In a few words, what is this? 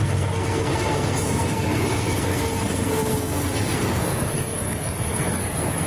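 freight train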